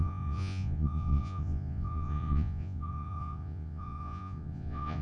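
Mini excavator's travel alarm beeping about once a second as it moves, over the steady low running of its diesel engine, with a few sharp knocks.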